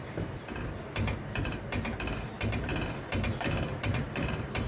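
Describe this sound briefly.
A spoon stirring milk and custard mixture in a saucepan, knocking and scraping against the pan in irregular clicks as it is kept moving while the custard heats.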